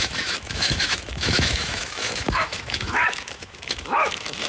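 Thuds of someone bouncing on a trampoline mat, then a dog barking twice, short sharp barks about three and four seconds in.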